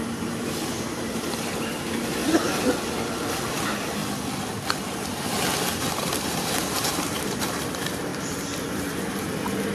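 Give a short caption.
Dry leaf litter rustling and crackling under a long-tailed macaque's steps, with a few faint sharp clicks, over an even outdoor background.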